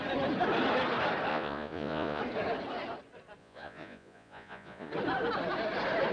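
Studio audience laughter from a sitcom laugh track, in two swells: it dies down a little past the middle, then rises again.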